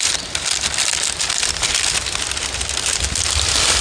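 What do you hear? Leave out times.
Paper envelope crinkling and rustling as it is handled and folded.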